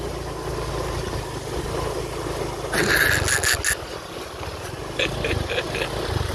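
Small motorbike engine running at low speed over a rough dirt track, a steady low rumble. A quick run of sharp scraping clicks comes about two and a half seconds in, and fainter clicks follow about two seconds later.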